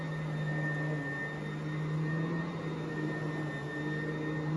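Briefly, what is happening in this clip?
Sanitaire vacuum cleaner running steadily over carpet, dry-vacuuming it before hot water extraction. Its motor gives a steady high whine over a low hum.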